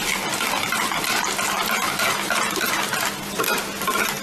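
Wire whisk stirring a thick semolina batter in a glass baking dish, its wires scraping and clicking irregularly against the glass, with one louder clack near the end.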